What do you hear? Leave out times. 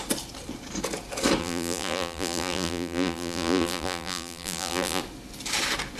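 Close-up crunching bites and chewing of deep-freezer frost (humidifier frost), a run of sharp crisp crunches.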